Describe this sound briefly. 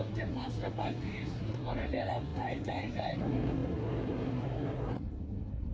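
Wind rushing over the microphone and the steady rumble of a moving passenger train, recorded out of the open side of the coach at speed.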